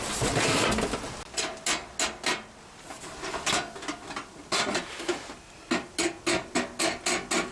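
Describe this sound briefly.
Irregular knocking and clatter of gear being handled.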